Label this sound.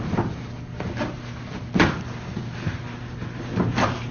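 wiping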